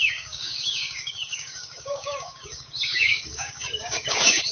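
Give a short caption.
Outdoor bird chorus: many birds chirping and calling.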